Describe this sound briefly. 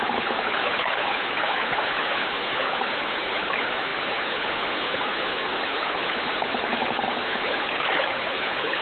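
Steady rush of fast-flowing glacial river current, with a few short knocks and splashes.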